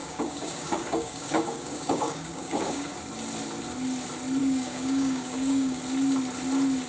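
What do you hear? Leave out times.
LG AiDD Steam F4V910BTSE direct-drive washing machine in its final spin.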